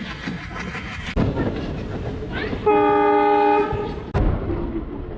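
Passenger train running with a steady rumble, and the locomotive's horn sounding once for about a second about two and a half seconds in. The horn is a chord of several steady tones and is the loudest thing.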